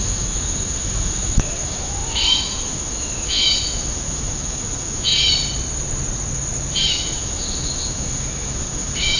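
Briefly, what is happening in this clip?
Steady high-pitched insect buzzing outdoors.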